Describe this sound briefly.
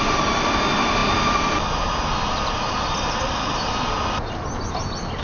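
Electric meat grinder motor running as meat is pushed through it.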